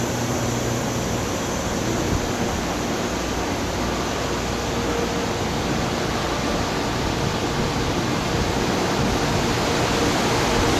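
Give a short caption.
Steady hiss and hum of a stationary 413/455 series electric train's onboard equipment running (fans and auxiliary machinery).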